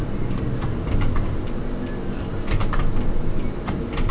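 Computer keyboard keys and a mouse clicking: about ten light clicks at irregular spacing while the G key is pressed repeatedly to reapply a command, over a low background hum.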